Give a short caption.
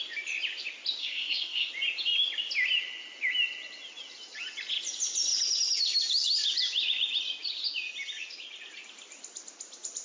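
Several birds chirping and singing.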